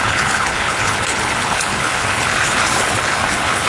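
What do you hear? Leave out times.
Chicken pieces sizzling and bubbling in a thick sauce in a wok: a steady frying hiss with occasional sharp pops.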